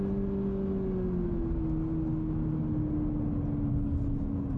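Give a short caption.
Toyota GR86's 2.4-litre flat-four engine heard from inside the cabin under track driving, its note climbing and sagging with throttle.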